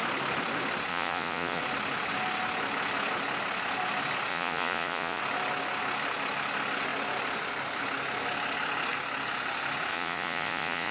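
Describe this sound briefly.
2007 GMC C7500 truck engine running steadily with the PTO engaged, powering the hydraulics of the Terex Hi-Ranger XT-55 aerial boom while the boom is operated. A steady high tone runs over the engine sound.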